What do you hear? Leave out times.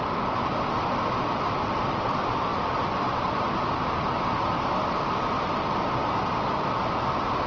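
Steady, loud industrial roar of a steel melt shop's plant and machinery, unchanging in level, with no distinct knocks or events.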